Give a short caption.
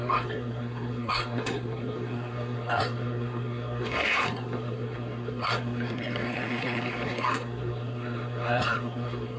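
Industrial sewing machine stitching jersey fabric.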